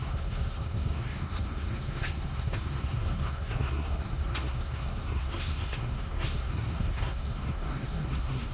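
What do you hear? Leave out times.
A steady, high-pitched insect chorus of crickets or cicadas buzzing without a break.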